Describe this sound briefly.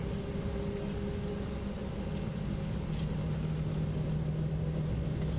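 McDonnell Douglas MD-90 jet engines running at taxi power, heard inside the cabin as a steady low drone with a hum, growing slightly louder.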